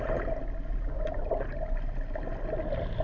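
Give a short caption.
Underwater sound of a dolphin pod: whistles sweeping up and down in pitch, several overlapping at a time in a few bouts, over rapid clicking, with a steady hum underneath.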